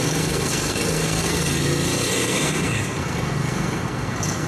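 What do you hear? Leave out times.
Puppies barking.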